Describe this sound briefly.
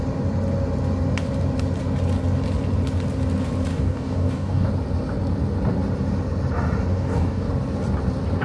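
Hyundai 220 crawler excavator's diesel engine running steadily as it digs a rocky slope, with scattered knocks and clatter from rocks and the bucket.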